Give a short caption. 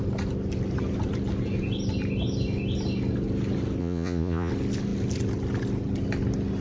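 Steady low hum of a bass boat's bow-mounted electric trolling motor.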